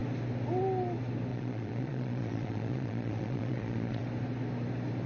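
Steady low mechanical hum that does not change, with one short hummed voice sound about half a second in.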